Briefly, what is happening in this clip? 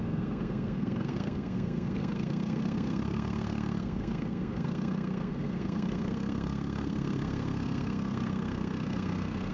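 Briggs & Stratton single-cylinder four-stroke kart engine running steadily at an even pitch.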